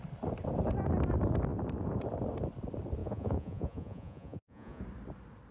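Strong wind buffeting a phone's microphone in loud, gusty rushes. It cuts off abruptly a little past halfway, giving way to a much quieter background of road traffic.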